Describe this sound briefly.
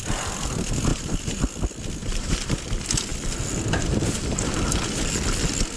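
Mountain bike riding fast down a dirt trail: wind rushing over the rider's action-camera microphone, mixed with tyres on dirt and the bike's rattles and knocks.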